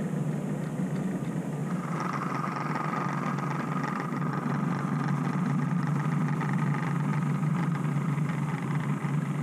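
OO gauge model train, a class 08 shunter with wagons, running along the track: a steady low hum, joined about one and a half seconds in by a higher whine and a fine rattling tick of wheels on the rails.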